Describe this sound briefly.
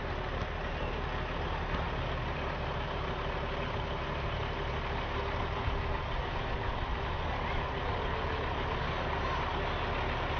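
Engine of a heavy vehicle such as a truck running steadily.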